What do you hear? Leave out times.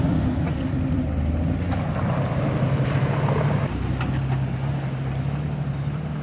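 Jeep Wrangler engine running at low revs as it crawls through a muddy, water-filled trail rut, with a couple of sharp clicks. Muddy water sloshes under the tyres.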